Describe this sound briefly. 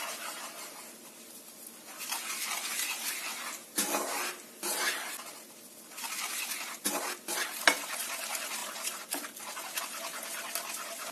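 A wooden spatula stirs and scrapes a thick mixture of milk and milk powder in a nonstick frying pan, with scattered clicks and knocks against the pan.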